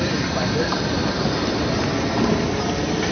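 Indistinct background voices of people over a steady outdoor hiss, with no clear call from the animal in view.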